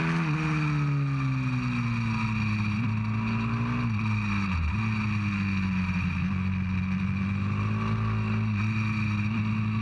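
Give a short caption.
190cc pit bike's single-cylinder four-stroke engine at racing speed, heard from on board. It revs up and falls back again and again through the lap, with several sudden drops in pitch at gear changes.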